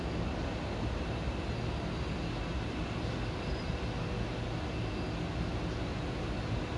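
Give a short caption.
Air dryer blowers of a 1993 HANNA automatic car wash running steadily: a loud, even rush of air with a steady high whine.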